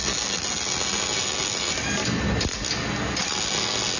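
MIG welder arc crackling steadily as a bent steel exhaust pipe is welded.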